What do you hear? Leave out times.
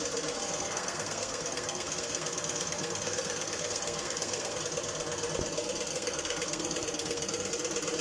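Steady machine noise: a continuous hum with a hiss over it, unchanging in level.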